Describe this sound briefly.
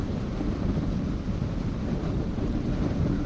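Steady rushing noise of a moving dogsled: wind buffeting the camera microphone and the sled's runners sliding over packed snow.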